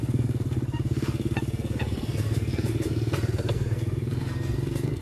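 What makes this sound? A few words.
engine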